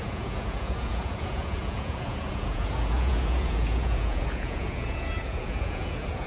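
Street traffic noise with a low engine rumble that swells to its loudest about halfway through, as a vehicle passes, then eases back.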